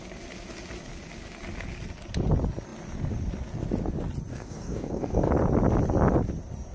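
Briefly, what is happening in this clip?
Wind buffeting the microphone of a rider on an electric unicycle. Between the gusts the unicycle's motor gives a steady whine, with short high beeps in small groups.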